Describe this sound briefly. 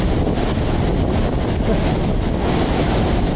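Loud, steady rush of a fast glacial meltwater torrent churning over boulders.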